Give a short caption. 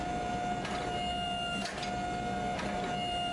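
A forging press squeezing a hot 52100 steel round bar flat, its hydraulic pump giving a steady whine.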